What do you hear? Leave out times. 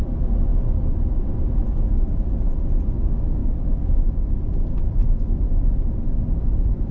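Steady low rumble of a vehicle's engine and tyres, heard from inside the cabin while cruising at a constant speed.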